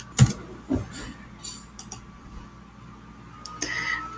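A few faint computer mouse clicks, the loudest about half a second in and another about a second in, then a brief soft hiss near the end.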